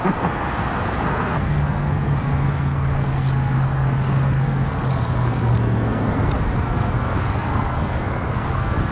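Steady road traffic noise from nearby streets and a road bridge. For a few seconds from about one and a half seconds in, a vehicle's low, steady engine hum stands out.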